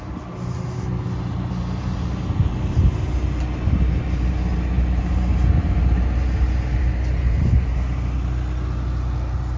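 An engine running steadily at a constant low pitch, with a few short low thumps.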